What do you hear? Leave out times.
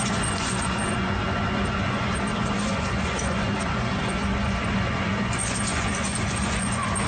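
Light metallic jingling on and off, a dog's collar tags as he runs and plays, over a steady low hum.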